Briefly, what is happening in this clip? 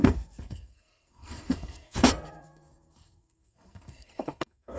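Split firewood being handled and stacked, pieces knocking and clacking against each other.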